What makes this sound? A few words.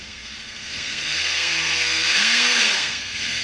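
motorcycle engine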